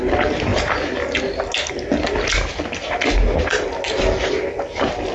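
Close-up eating sounds of two people chewing rice and curry: wet chewing, squelches and lip smacks, with a few sharper smacks standing out about one and a half, two and a half and three and a half seconds in.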